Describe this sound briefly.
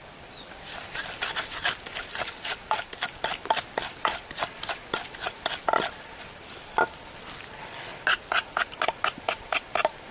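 Wooden pestle pounding and grinding a paste in a wooden mortar.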